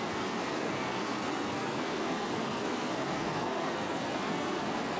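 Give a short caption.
Waterfall on a mountain river, heard close up: white water pouring through a rocky chute in a steady, loud rush with no let-up.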